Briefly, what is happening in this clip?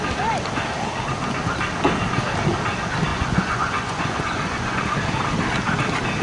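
Outdoor show-jumping arena ambience: indistinct distant voices over a steady background rumble, with the muffled hoofbeats of a horse cantering on sand footing.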